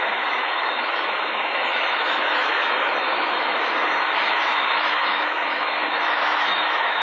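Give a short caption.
Aircraft engine noise.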